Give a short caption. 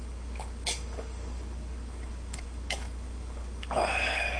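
A man drinking red wine from a glass: small sipping and swallowing clicks.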